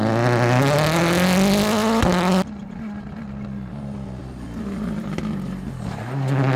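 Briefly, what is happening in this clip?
M-Sport Ford Puma Rally1 hybrid rally car's turbocharged 1.6-litre EcoBoost four-cylinder revving hard in repeated bursts of acceleration, the pitch climbing and falling through the gears.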